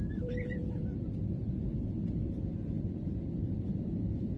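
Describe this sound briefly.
Steady low rumble of an Airbus airliner's jet engines and rushing air, heard from a window seat inside the cabin during the climb just after takeoff.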